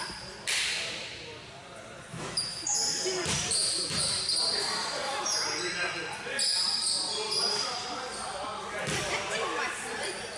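Basketball game in a large echoing hall: a ball bouncing on the wooden court with scattered thuds, short high squeaks of sneakers on the floor, mostly between about two and seven seconds in, and players' and spectators' voices throughout.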